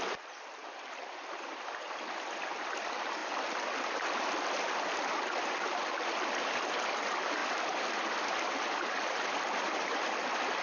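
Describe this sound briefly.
Stream water running steadily.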